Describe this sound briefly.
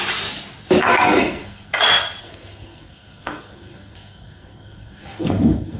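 Kitchen utensils clattering.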